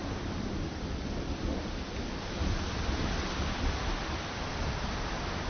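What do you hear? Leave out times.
Thunderstorm: steady rain hiss with rolling thunder.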